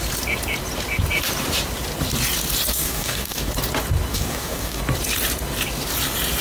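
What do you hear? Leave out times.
A silicone spatula stirring and scraping a thick cream cheese mixture in a glass bowl: soft squishing and scraping, with scattered light clicks against the glass.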